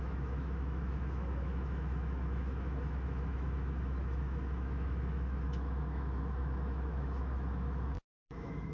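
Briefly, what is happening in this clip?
Steady cabin drone of an Airbus A320 in flight, engine and airflow noise heard from inside the cabin, with a heavy low rumble.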